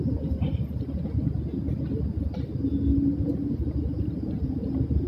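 A steady low rumble, with a few faint clicks over it.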